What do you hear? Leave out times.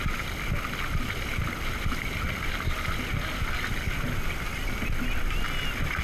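Dragon boat under way at racing pace: water splashing and rushing along the hull as the crew's paddles work the water.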